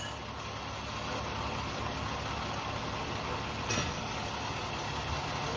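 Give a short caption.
Fire truck's diesel engine idling steadily. Voices murmur in the background.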